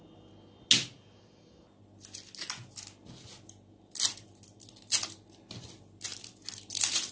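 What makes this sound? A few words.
plastic wrapper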